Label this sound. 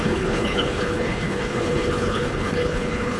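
machinery hum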